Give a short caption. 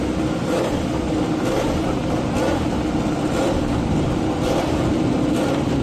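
Motorcycle engines running and revving.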